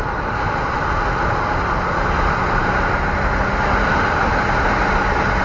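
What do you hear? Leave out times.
Steady wind rush and road noise from a moving ride.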